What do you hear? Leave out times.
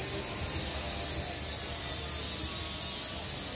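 Garib Rath Express passenger coaches rolling slowly into the platform on arrival, with a steady rumble from the wheels.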